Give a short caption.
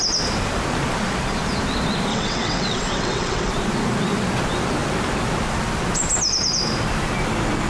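Songbird calling over a steady background hiss of outdoor ambience.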